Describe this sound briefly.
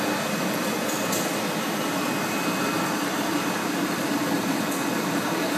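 Steady machine hum and whir from a running butyl rubber sheet extrusion line with its conveyor and rollers, with a faint steady high tone and a few light ticks.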